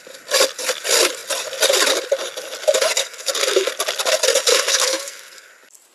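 Hand-cranked ice auger drilling into lake ice: its steel blades scrape and crunch, swelling and fading about twice a second with the turns of the crank. The grinding stops about four and a half seconds in.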